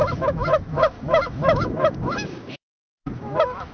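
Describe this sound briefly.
Canada geese honking.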